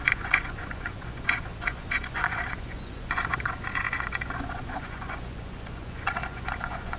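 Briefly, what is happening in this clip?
Eurasian siskins feeding on a tray of sunflower seeds make a faint, dense run of small clicks and taps.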